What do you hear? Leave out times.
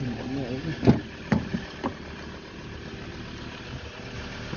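Ford Ranger 3.2 TDCi five-cylinder diesel engine idling steadily.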